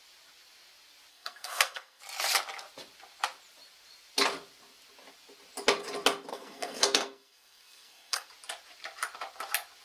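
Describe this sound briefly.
Sharp plastic-and-metal clicks, clacks and rattles in irregular bunches as a Paslode cordless framing nailer is handled and its magazine worked by hand.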